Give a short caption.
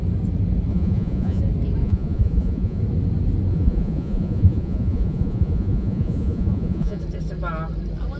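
Steady, loud low rumble of an easyJet Airbus A320-family airliner's engines and airflow, heard inside the passenger cabin in flight.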